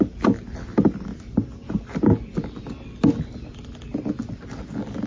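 Irregular knocks and thumps from handling a wooden Layens horizontal beehive, its parts being knocked and shifted as it is opened. The loudest two come about two and three seconds in.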